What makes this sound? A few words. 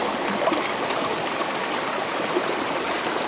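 creek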